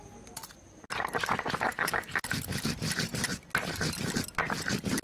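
Dried red chillies being crushed on a flat grinding stone (sil-batta) with a stone roller: after a quiet start, a dense run of rapid scraping and crackling strokes begins about half a second in and keeps going.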